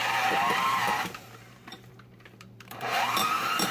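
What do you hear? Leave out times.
Electric hand mixer on low speed shredding cooked chicken breasts, its motor whine wavering in pitch as the beaters bog down in the meat.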